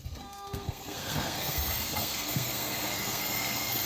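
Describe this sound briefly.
Travel trailer slide-out's electric motors running, driving the sofa slide room outward with a steady mechanical hum and whine.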